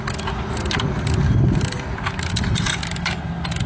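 Irregular light clicks and clinks from the blades and hub hardware of a small wind turbine being handled and fitted together, over a steady low rumble.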